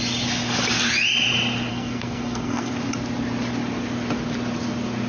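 Screwdriver turning small screws into a Teleflex hydraulic steering pump's housing by hand: scattered light metal clicks and, about a second in, a brief rising squeak, over a steady low hum.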